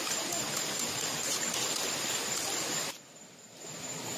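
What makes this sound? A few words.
stone pestle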